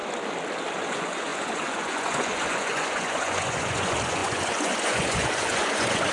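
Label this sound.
river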